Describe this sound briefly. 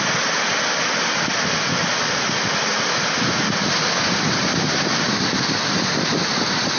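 Steady rushing of a waterfall swollen by typhoon rain, cascading down rock slabs.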